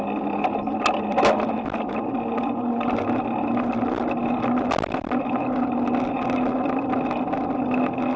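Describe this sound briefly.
Bicycle rolling on pavement, heard through a handlebar-mounted camera: a steady hum that rises slowly in pitch as the ride goes on.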